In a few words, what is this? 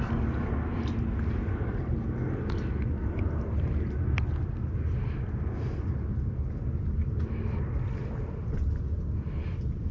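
engine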